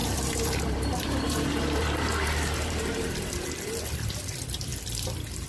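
Water from a garden hose running steadily and splashing onto a Doberman puppy's wet coat and the muddy ground.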